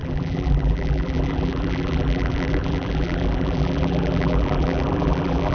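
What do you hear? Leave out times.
Motor scooter being ridden.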